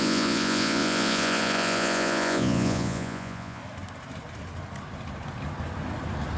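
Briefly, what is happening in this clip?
Blown pro-street 1972 Chevy Vega with a supercharged engine, accelerating by on the road. Its engine note climbs in pitch and holds steady.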